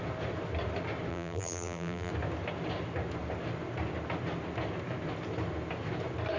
Park Ave, New York, NY, USA - An Escalator at Grand Central
Sound of an escalator at Grand Central.